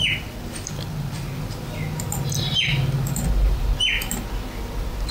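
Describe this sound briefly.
A bird chirping in the background.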